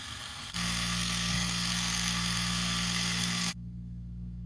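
Battery-powered K'nex toy motor and gearing running steadily with a whirring hiss and a low hum, starting abruptly under a second in and cutting off suddenly about three seconds later.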